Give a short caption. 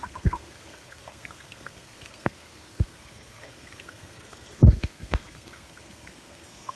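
Small stone waterfall trickling into a shallow pebble pond, heard as faint scattered drips and plops of water. There are a few louder thumps.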